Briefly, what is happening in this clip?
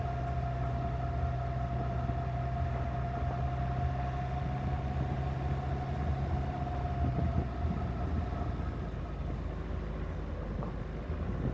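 Suzuki Grand Vitara driving on a gravel track, heard from a roof-mounted camera: steady engine rumble and the rough noise of tyres on gravel.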